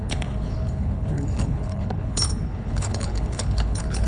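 Metal rings clinking lightly against each other and their display trays as they are handled, in scattered small clicks, with one sharper ringing clink about two and a half seconds in.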